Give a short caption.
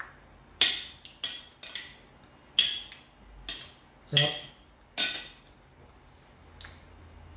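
Metal spoons clinking and scraping against a ceramic plate while cutting into and scooping a slice of cheesecake.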